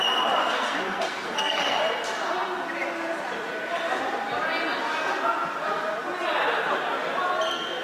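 Indistinct voices echoing around a large sports hall, with a few short high squeaks of shoes on the court floor.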